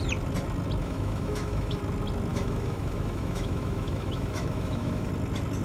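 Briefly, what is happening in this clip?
Steady hum of a computer fan running inside a still-air incubator, with a few faint peeps from newly hatched chicks and occasional sharp clicks.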